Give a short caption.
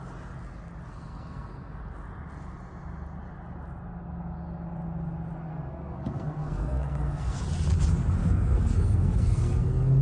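Cabin sound of a 2012 Honda Civic's four-cylinder engine and tyres.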